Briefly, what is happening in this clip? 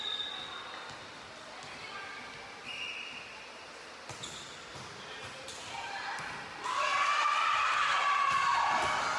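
Volleyball rallies: the ball struck again and again by players' hands and arms, with players shouting calls.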